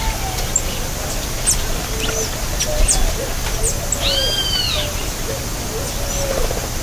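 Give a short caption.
Birds calling: scattered short chirps and repeated arching call notes at several pitches.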